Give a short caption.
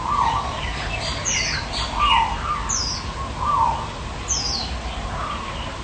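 Birds chirping.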